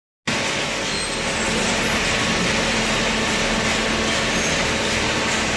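Hydraulic cardboard baler and its conveyor running: a steady mechanical din with a low hum, starting abruptly about half a second in.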